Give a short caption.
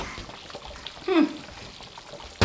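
Glass pot lid clinking with a short ring as it is lifted off a large pot of soup.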